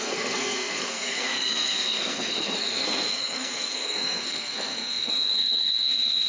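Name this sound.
freight train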